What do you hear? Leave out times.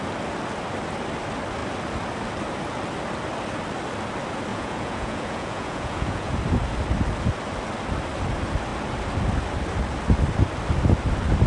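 Heavy rain falling steadily as a dense hiss.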